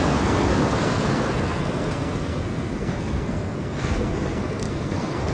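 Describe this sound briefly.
Ocean surf breaking and washing up a beach.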